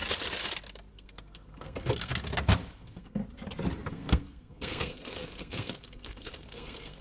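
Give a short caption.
Plastic produce bags crinkling and rustling as a hand rummages through them in a refrigerator crisper drawer, with a few sharp knocks.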